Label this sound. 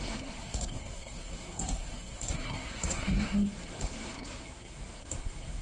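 computer mouse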